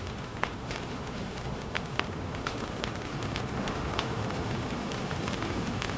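Forest vegetation burning where a lava flow is moving in: a steady hiss of fire broken by many sharp cracks and pops. The sound cuts off suddenly near the end.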